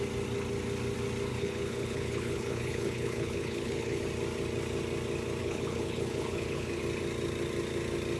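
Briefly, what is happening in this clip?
Aquarium air pump giving a steady buzzing hum as it drives the sponge filter.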